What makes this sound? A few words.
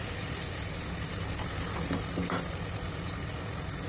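frying food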